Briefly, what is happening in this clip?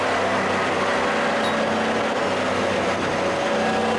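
Race car engine heard from inside the cockpit at speed, its pitch climbing and breaking off again and again as it accelerates, shifts and slows for corners.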